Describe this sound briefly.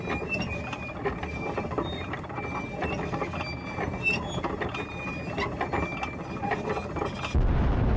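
Rapid mechanical clicking and ratcheting, with short high beeps scattered through it.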